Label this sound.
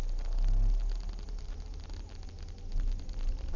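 car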